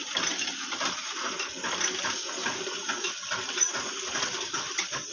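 Construction tools being washed with water: many irregular metal clinks and knocks over a steady wash of running water.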